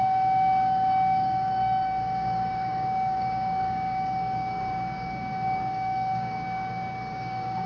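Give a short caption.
Jinashi shakuhachi (Japanese end-blown bamboo flute) holding one long, steady note that slowly fades, in the style of zen honkyoku playing.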